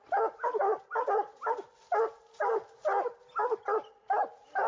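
Coonhound barking rapidly and steadily, about three barks a second, often in quick pairs, as it bays up at a tree.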